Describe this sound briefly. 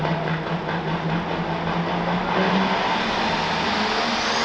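Pro Stock pulling tractor's turbocharged diesel engine making a full-power pull on the sled.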